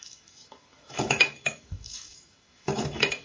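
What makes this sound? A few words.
spoon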